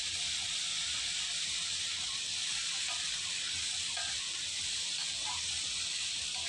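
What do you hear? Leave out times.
Diced vegetables sizzling in oil in a wok as a slotted spatula stirs them.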